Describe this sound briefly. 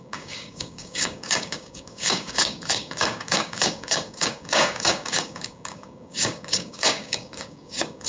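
A deck of tarot cards being shuffled by hand.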